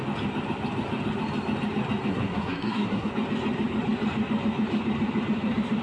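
Meter-gauge diesel locomotive engine running steadily: a continuous low hum with a slight regular throb.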